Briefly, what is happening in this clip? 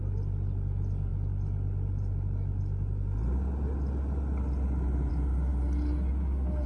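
Crawler excavator's diesel engine running steadily.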